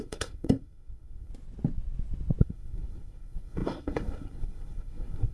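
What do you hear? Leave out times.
Irregular clicks and light knocks of plastic being handled, over a low rumble.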